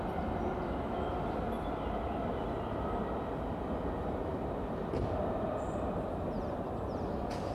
Grunewald, Berlin, Germany - Grunewald Cemetery - entrance bridge and squeaky gate
Sunday, fine weather. The cemetery is surrounded on by rail tracks. The entrance bridge crosses one that no train has used for sometime. Strangely a working red signal still shines.